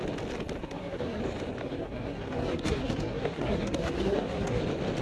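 Steady wind rushing over the microphone of a camera riding along with a group of road cyclists at speed, mixed with tyre and road noise from the bikes, with a few faint clicks.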